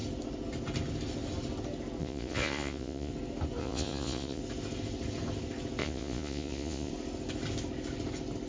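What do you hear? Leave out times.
Wood fire crackling in a clay hearth with scattered sharp clicks and a few knocks, over a steady mechanical hum.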